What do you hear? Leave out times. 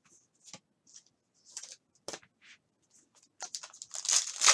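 A foil trading-card pack being torn open and crinkled.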